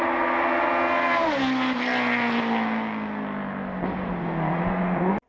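Rally car engine running hard at high revs, its note dropping sharply about one and a half seconds in and then sliding steadily lower. The sound cuts off suddenly near the end.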